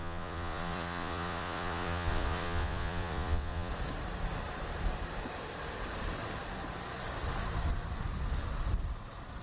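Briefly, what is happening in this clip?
Kubota M6040SU tractor's diesel engine running under load in deep mud.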